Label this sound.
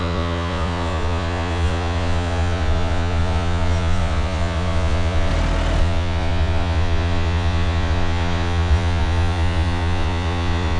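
tractor engine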